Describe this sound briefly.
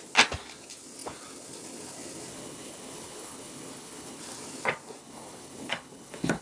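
A deck of Lenormand cards shuffled by hand.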